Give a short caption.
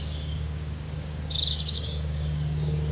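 Small songbirds chirping and singing in short, repeated phrases, over a steady low background hum.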